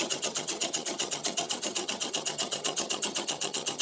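Small homemade electromagnet engine running, its coils pulling on an iron plate and a cam-worked make-and-break switch with a graphite brush opening and closing the current each turn of the flywheel. It makes a steady, rapid clicking, about nine clicks a second.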